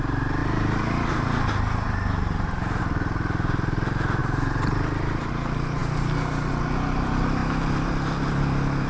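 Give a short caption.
Royal Enfield Himalayan 450's single-cylinder engine running as the bike is ridden over a trail of loose sand and stones.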